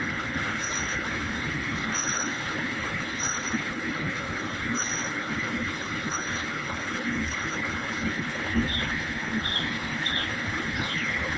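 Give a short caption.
Birds chirping.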